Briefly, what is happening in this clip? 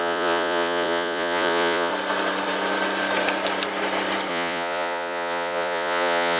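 Small crawler bulldozer's diesel engine running as the machine pushes soil with its blade.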